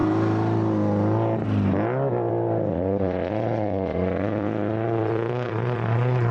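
Subaru rally car's flat-four engine revving hard, the revs dropping sharply at a shift about one and a half seconds in and then climbing and wavering as it powers through the corner. The sound cuts off suddenly near the end and another engine starts rising.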